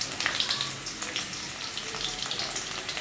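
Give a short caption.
Cumin seeds and garlic frying in hot oil in a kadhai: a steady sizzle full of small crackles.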